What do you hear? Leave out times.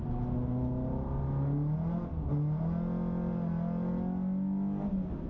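Peugeot 206 S16's 2.0-litre four-cylinder engine heard from inside the cabin while being driven on track: the engine note climbs under acceleration, steps at gear changes and sinks when slowing for corners, rising and falling several times.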